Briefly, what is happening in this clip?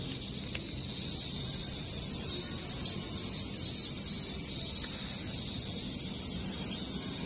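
Steady high-pitched chorus of insects buzzing in the background.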